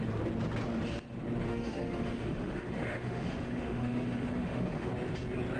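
Sheboygan Light, Power & Railway Co. car 26, an electric interurban car, running along the track: a steady low hum with wheel-on-rail noise. The level dips briefly about a second in.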